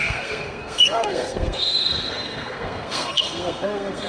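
A basketball bouncing on a gym's hardwood floor, one low thump a little under two seconds in, among short bits of distant voices.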